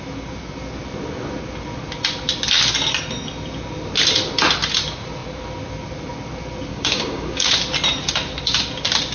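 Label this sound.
pizza cutter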